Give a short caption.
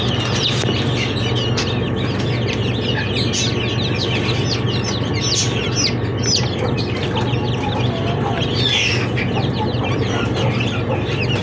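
Young chickens clucking and cheeping, with many short high peeps, over a steady low hum.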